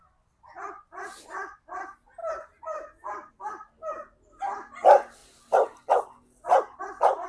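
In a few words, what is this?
dog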